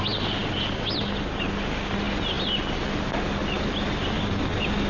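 Small birds chirping faintly, with short high chirps and quick whistled glides coming at irregular intervals, over a steady low hum. A single sharp click comes a little over three seconds in.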